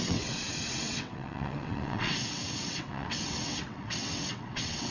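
OTOCH OTC-W300-115 oxy-LPG brazing torch burning with an oxygen-fed blue flame: a steady low rushing of the flame, broken by five bursts of loud high hiss of gas, each half a second to a second long.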